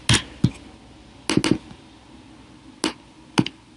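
Computer keyboard keystrokes and mouse clicks while editing text fields: about nine separate sharp clicks at an irregular pace, including a quick run of three about one and a half seconds in.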